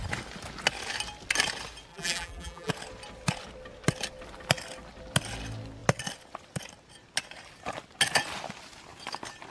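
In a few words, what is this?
clinking objects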